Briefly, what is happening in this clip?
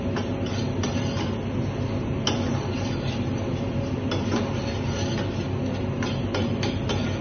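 Steady low kitchen hum under a pan boiling hard on a gas burner, with frequent clicks and scrapes of a metal spoon stirring in a small steel pan.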